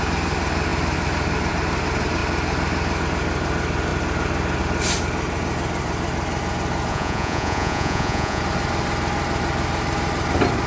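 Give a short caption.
Mercedes-Benz 1622 truck's diesel engine running steadily, driving the Putzmeister concrete pump's hydraulics as the boom folds down.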